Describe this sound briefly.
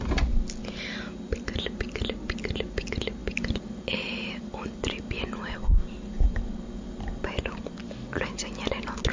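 A woman whispering close to a handheld stereo recorder's microphones, with many small mouth and handling clicks.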